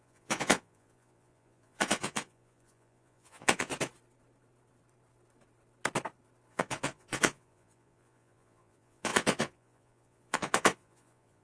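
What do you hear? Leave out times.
Small metal-headed hammer striking a wooden block laid on a bench back's top rail, driving the rail down onto its row of wooden spindles. Sharp taps come in ones, twos and threes.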